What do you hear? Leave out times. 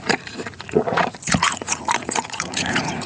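Close-miked chewing of Sichuan-style tangsuyuk, battered fried pork in a spicy sauce: a dense run of crisp crunches and chewing clicks.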